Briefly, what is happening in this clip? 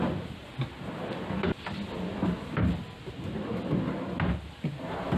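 Drawers of a plywood dresser sliding open and shut on metal drawer slides, with several sharp knocks as they close.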